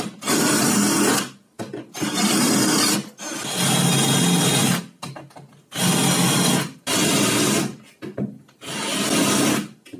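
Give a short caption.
Power drill run in about eight short bursts, drilling holes through an aluminium U-channel into the wooden table top.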